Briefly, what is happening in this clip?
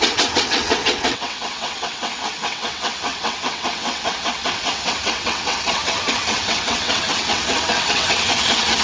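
Steam locomotive running under steam, its exhaust beats coming in a quick, even rhythm.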